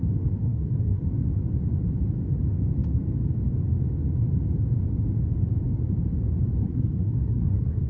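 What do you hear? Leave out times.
Steady low rumble of a jet airliner cabin in flight: engine and airflow noise heard from a window seat over the wing, with a faint steady hum.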